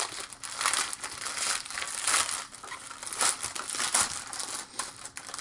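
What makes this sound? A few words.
card pack wrapper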